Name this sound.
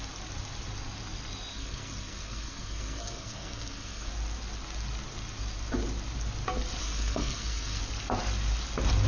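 frying food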